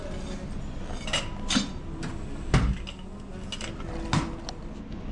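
A bartender handling a stainless-steel cocktail shaker tin and bar utensils: a handful of separate metallic clinks and knocks, with a heavier thump about two and a half seconds in.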